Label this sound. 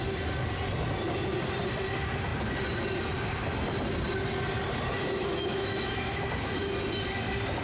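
freight train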